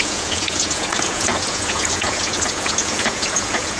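Flour-dough pizza parcels deep-frying in hot oil: a steady crackling sizzle of many small pops, with one sharper pop about a second in.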